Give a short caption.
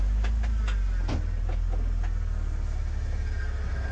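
Off-road 4x4's engine running low and steady as it crawls slowly over slickrock, a heavy rumble throughout.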